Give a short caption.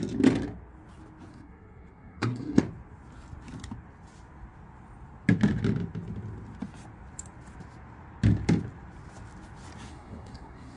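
Hand tools (pliers, adjustable wrenches, snips, screwdrivers, hammers) being taken out of a tool bag and set down one at a time on a tabletop.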